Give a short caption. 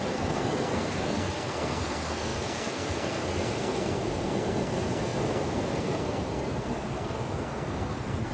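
Ocean surf.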